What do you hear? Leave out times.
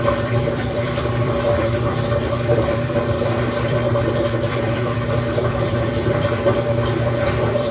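Samsung top-load washing machine running a quick wash cycle: a steady motor hum with water noise, unchanging throughout.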